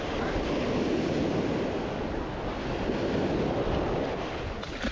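Waves breaking and washing through shallow surf as a steady rush of water, with wind on the microphone.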